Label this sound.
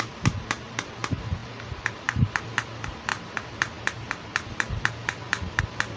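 toy hair dryer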